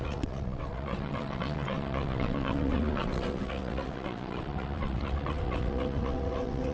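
Rapid, rhythmic panting over footsteps on a dirt trail and a low rumble of movement.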